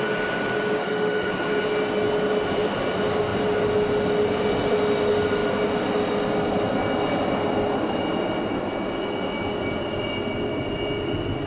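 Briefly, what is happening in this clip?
F-22 Raptor's twin Pratt & Whitney F119 turbofans running at taxi power as the jet rolls past.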